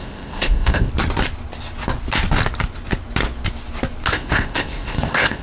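Hands brushing and tapping on tarot cards laid out on a cloth mat: after about a second of quiet, an irregular run of light taps and swishes.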